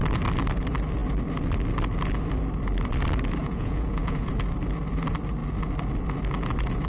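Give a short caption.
Steady loud wind rush and road rumble on a moving action camera's microphone, with scattered rattles and knocks from the road.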